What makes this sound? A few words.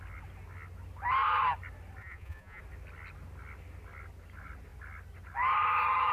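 goose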